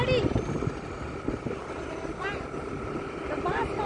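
Two-wheeler engine running and wind rushing past while riding, with a few brief voices.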